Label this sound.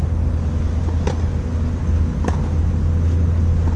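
tennis ball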